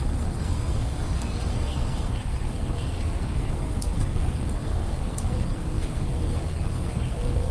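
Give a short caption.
Wood fire burning in an open-doored wood stove.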